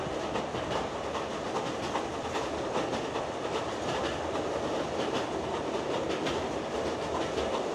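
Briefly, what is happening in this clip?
HO-scale model trains running on the layout's track.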